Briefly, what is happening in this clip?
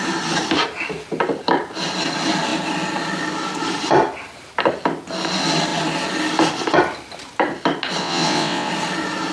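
A small hand plane with a 60-degree bed cutting hard maple.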